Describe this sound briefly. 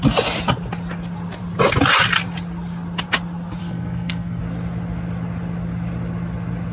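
A cardboard shipping box being opened by hand: tape and flaps pulled and torn.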